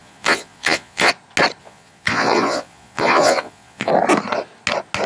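Hairbrush swishing close to the microphone in a series of short strokes, each starting with a sharp click, at uneven intervals about half a second to a second apart.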